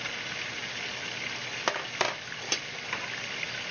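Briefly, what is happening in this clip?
Chicken deep-frying in hot oil in a saucepan: a steady sizzle.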